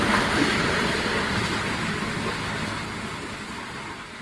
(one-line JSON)
{"title": "het malen aan de polderzijde", "date": "2011-07-09 16:20:00", "description": "geluid van het scheprad\nsound of the scoop rad", "latitude": "52.15", "longitude": "4.44", "altitude": "1", "timezone": "Europe/Amsterdam"}